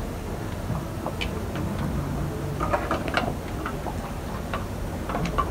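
A dog eating from a bowl: scattered faint clicks and taps of chewing and of the bowl knocking on the floor.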